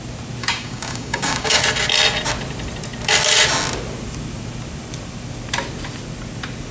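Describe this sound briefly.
Metal hairpins clinking and rattling in scattered short bursts of light metallic clicks.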